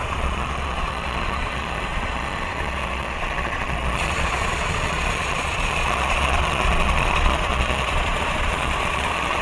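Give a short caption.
Battery-powered toy trains running on plastic track: a steady whir from the small motors with the rattle of the cars' wheels.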